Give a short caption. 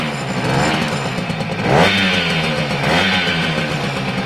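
Garelli Tiger Cross moped's small two-stroke engine, freshly started on a little choke, running with repeated throttle blips.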